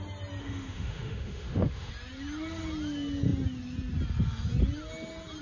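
Carbon-Z Yak RC aerobatic plane flying overhead: the whine of its electric motor and propeller sags and rises in pitch a few times as throttle and distance change. Wind buffets the microphone with several low thumps, the loudest sounds, about one and a half seconds in and again from near three and a half to four and a half seconds in.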